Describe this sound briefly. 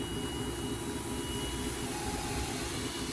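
Scale RC hydraulic dump truck's hydraulic pump running steadily as the tipper bed lifts.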